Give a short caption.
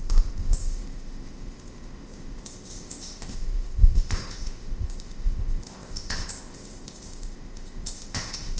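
Computer keyboard typing: irregular runs of keystrokes broken by short pauses.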